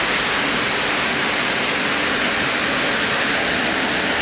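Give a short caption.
Heavy rain falling steadily on the roof, a constant rushing hiss.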